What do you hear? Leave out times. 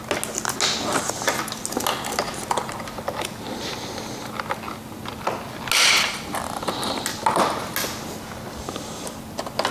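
Scattered clicks, rattles and rustles of plastic wiring connectors and loose wires being handled and snapped back into place inside a motorcycle's fairing, with a few louder snaps spread through.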